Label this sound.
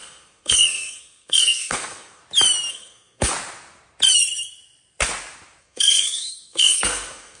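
firecracker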